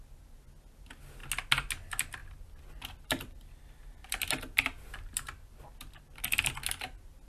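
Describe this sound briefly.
Typing on a computer keyboard: a few short runs of quick keystrokes with pauses between them.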